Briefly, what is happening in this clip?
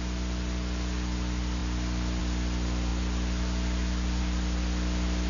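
Steady electrical mains hum with a layer of hiss on an open audio line between radio calls, slowly growing a little louder.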